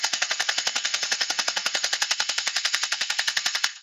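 Battery-powered Anstoy Glock-style gel blaster firing full-auto through a chronograph, a rapid, even rattle of about a dozen shots a second that stops abruptly just before the end.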